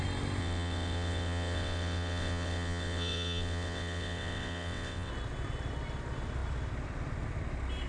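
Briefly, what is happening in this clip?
Suzuki GSX-R sport motorcycle running under way in town traffic.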